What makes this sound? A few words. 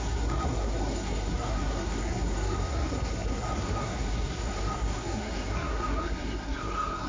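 reversing alarm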